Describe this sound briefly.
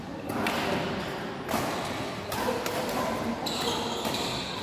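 Badminton doubles rally.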